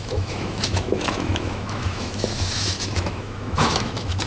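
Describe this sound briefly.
A sheet of origami paper being folded and creased by hand: irregular rustling and crinkling, with small sharp crackles as the folds are pressed flat.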